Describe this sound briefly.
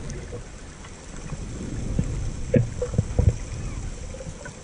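Underwater noise picked up by a submerged camera.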